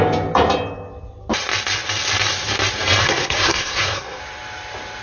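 Steel clanking and ringing as a steel leg frame is knocked into place against a steel barrel. About one and a half seconds in, an electric welding arc crackles and sizzles for about two and a half seconds as the leg is welded onto the barrel, then cuts off suddenly.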